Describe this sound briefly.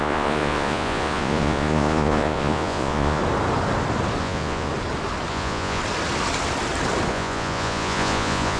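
Sea waves and wind, with wind buffeting the microphone.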